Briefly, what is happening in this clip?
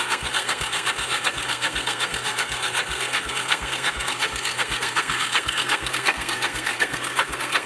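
Electric starter cranking the Kawasaki Bayou KLF300's single-cylinder four-stroke engine without it firing.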